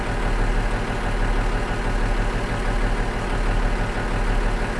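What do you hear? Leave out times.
Cummins DMF14HZ horizontal six-cylinder turbo diesel of a KiHa 47 railcar idling steadily: an even, low running note with a slow, regular swell and fade in loudness.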